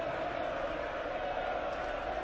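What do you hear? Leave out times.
Steady murmur of an arena crowd.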